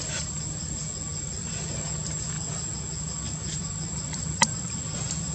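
Steady high-pitched drone of insects, with a single sharp click about four and a half seconds in.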